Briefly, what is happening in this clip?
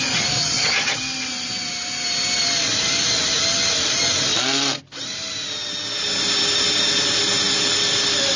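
Cordless drill boring a hole through the steering column's slip joint.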